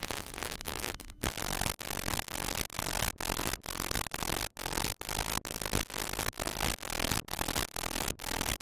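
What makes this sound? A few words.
distorted audio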